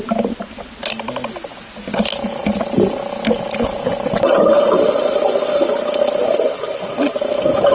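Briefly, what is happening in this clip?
Underwater sound picked up by a submerged camera.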